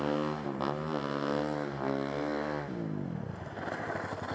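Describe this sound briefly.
Small motorcycle engine revving.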